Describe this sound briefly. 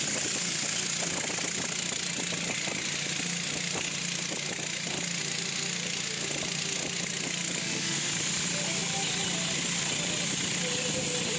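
Motor of a wooden river boat running steadily under way, with water rushing past the hull.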